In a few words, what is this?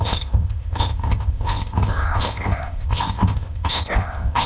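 ratchet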